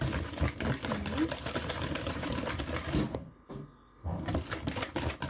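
Wire balloon whisk beating a runny egg, sugar and oil batter in a plastic mixing bowl: a fast, steady clatter of the wires against the bowl. The clatter drops away for under a second as the whisk is lifted out of the batter, then starts again.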